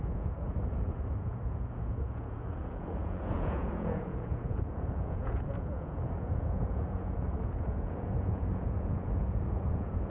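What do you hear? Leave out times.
Vehicle engine running under steady road and wind rumble while on the move, its pitch stepping down and back up a few times as speed changes.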